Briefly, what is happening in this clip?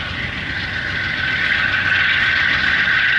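Amtrak Amfleet passenger cars rolling along the track past and away, a steady low rumble of wheels on rail.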